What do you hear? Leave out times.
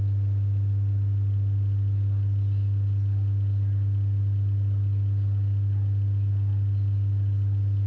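Loud, steady low electrical hum at a single unchanging pitch with faint higher overtones, constant in level throughout.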